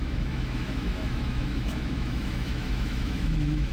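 Steady low rumble and hiss of a car driving on a wet road, heard from inside the cabin.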